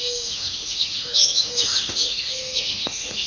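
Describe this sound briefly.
Many small songbirds chirping and singing together in a dense chorus.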